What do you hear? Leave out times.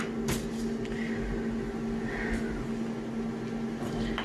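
Office photocopier humming steadily while paper rustles and a few knocks sound as the original is laid on the scanner glass.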